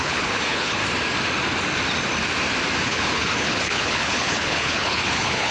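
Steady outdoor rushing noise with a low rumble and no distinct events, with a single click at the very start.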